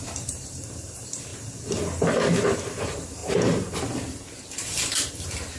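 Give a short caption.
Cumin seeds sizzling faintly in hot ghee in a steel pot, under a few clinks and knocks of kitchen utensils and containers being handled.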